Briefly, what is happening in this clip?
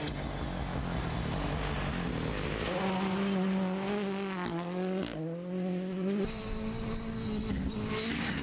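Rally car engines at high revs on a gravel stage, the revs climbing and dropping again and again as the cars change gear and pass by.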